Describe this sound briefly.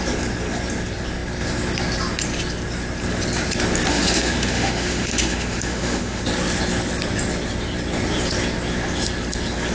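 Scattered light clicks and taps of small metal parts being handled and fitted into a Ruger 10/22 trigger housing, over a steady low hum.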